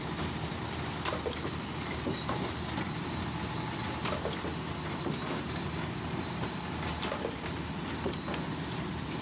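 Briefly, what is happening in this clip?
Puzzle-box laminating machine running as it glues printed top sheets onto box tops. It makes a steady mechanical hum with frequent sharp clacks.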